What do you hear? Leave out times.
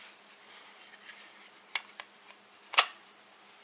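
Plastic clicks and snaps from 100% Armega motocross goggles as the lens is worked out of the frame and a clear one fitted, over light handling rustle.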